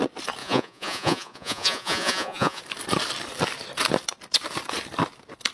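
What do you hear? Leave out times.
Close-miked crunching of crushed clear ice being chewed, a dense, continuous run of sharp crackling crunches, with ice pieces clinking in a plastic bowl as fingers pick them out.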